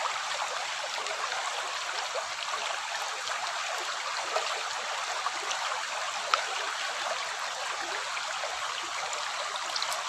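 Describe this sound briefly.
Shallow stream running over rocks: a steady, light rushing and babbling with little deep rumble, and a few brief louder splashes.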